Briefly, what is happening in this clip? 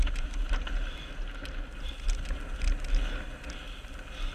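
Transition Patrol full-suspension mountain bike descending a rough dirt trail at speed, heard from an on-board camera: a steady, uneven low rumble and tyre noise on dirt, broken by frequent clicks and rattles as the bike goes over bumps.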